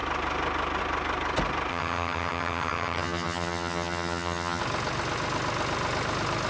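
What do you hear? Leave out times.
Tractor engine running steadily at a low, even speed.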